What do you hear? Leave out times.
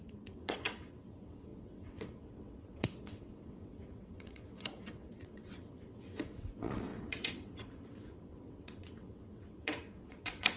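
Plastic LEGO bricks handled and pressed together on a table: scattered sharp clicks and taps.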